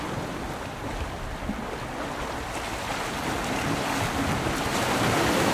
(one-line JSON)
{"title": "風櫃洞, Magong City - On the rocky coast", "date": "2014-10-23 14:41:00", "description": "Waves and tides, On the rocky coast\nZoom H6 + Rode NT4", "latitude": "23.54", "longitude": "119.54", "altitude": "4", "timezone": "Asia/Taipei"}